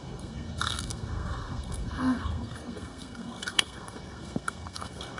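A person chewing and biting a crispy batter-fried cheese fish cake: faint crunching with a few small sharp clicks.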